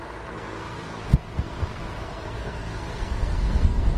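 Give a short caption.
18-inch exhaust fan running on high, pushing air out through its open aluminium shutter louvers.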